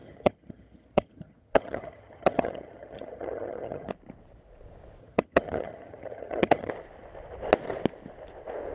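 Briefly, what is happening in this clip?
A small Pyromax Chemical Attack fireworks cake firing its shots one after another.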